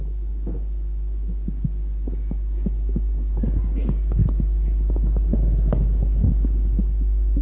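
Steady low electrical hum of an old tape recording, with irregular soft knocks and clicks that come more often from about halfway through, the sharpest near the end.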